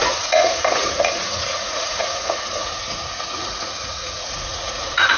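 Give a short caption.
Diced potatoes and onions sizzling in hot oil in a pressure cooker, stirred with a wooden spatula that scrapes and knocks against the pot.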